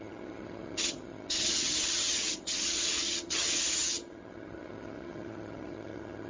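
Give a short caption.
Paint being sprayed in repeated bursts of hiss.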